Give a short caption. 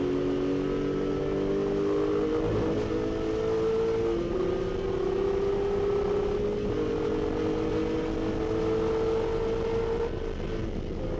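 BMW E46 M3's straight-six engine pulling hard on a race track, heard from inside the car.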